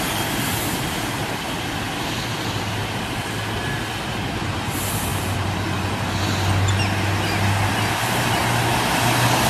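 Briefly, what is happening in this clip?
A bus running on the road, engine and road noise together.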